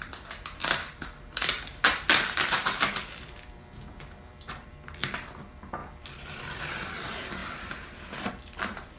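Plastic squeegee rubbed in short strokes over the transfer tape of a vinyl decal, crackling. Then, from about the middle, a steady papery hiss as the decal and transfer tape are peeled back off the backing paper, followed by a few short clicks.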